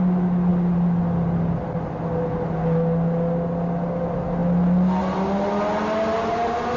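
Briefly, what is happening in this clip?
Lamborghini Gallardo LP560-4's 5.2-litre V10 through an Armytrix valved exhaust, heard from inside the cabin while driving.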